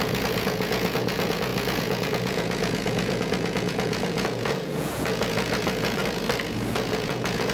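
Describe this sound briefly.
Wayuu kasha, a large wooden drum with rope-laced hide heads, beaten with two sticks in a fast, unbroken rhythm of sharp strokes over the drum's low ring.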